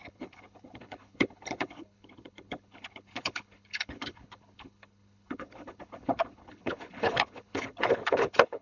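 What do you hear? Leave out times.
Hands fitting small circuit boards and ribbon cables into 3D-printed plastic cases.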